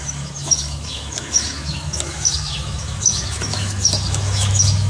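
A small bird chirping over and over, about two short high chirps a second, with a low hum that grows louder near the end.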